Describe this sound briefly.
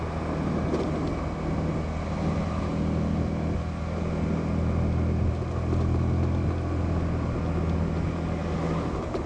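Small motorbike engine running while riding.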